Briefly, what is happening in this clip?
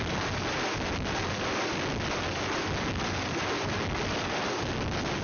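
A jamab festival drum band playing: several drums beaten with sticks together with clashing hand cymbals. The sound is loud, dense and steady, with no pauses.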